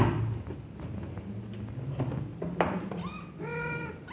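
British Shorthair kittens mewing: three short, high-pitched mews in the second half. A soft thump or rustle near the start is the loudest sound.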